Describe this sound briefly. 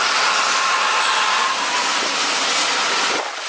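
Sapporo subway train, a rubber-tyred metro car steered by a central guide rail, running with a steady rush of noise and a faint high whine.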